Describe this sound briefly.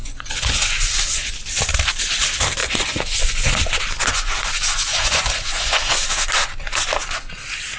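A sheet of paper being folded and creased by hand: soft rustling and sliding swishes as it is turned and smoothed, with a few sharp ticks.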